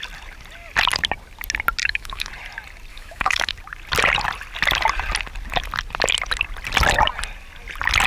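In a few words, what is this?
sea waves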